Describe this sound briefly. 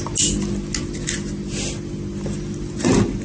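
Scattered small clicks, knocks and rustles of a plastic radio module and its cable being handled.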